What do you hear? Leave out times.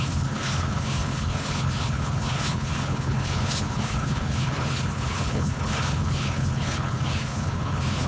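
Hands crumbling and stirring a pile of dry soil, giving irregular soft crackles and rustles, over a steady low hum.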